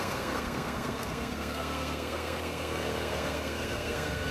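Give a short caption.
ATV engine running at speed on a gravel road, its pitch drifting up and down a little with the throttle, over a steady rush of wind and tyre noise.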